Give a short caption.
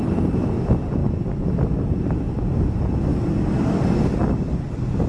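Boeing 727-200 freighter's three Pratt & Whitney JT8D low-bypass turbofans climbing out after takeoff: a loud, steady low jet rumble with a faint high whine over it.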